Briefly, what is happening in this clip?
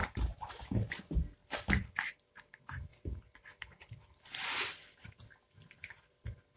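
Young puppies suckling at a milk bottle's rubber nipple: faint, irregular wet clicks and smacks of mouths working on the teat.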